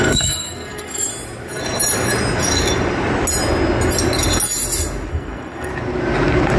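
Metallic clinks and light jingling with several sharper knocks about a second apart, over a low rumbling handling noise, as hands work around a motor trike's chrome shocks and exhaust.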